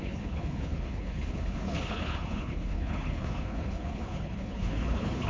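Heavy vehicle engines rumbling low and steady, growing louder about five seconds in as an engine is revved.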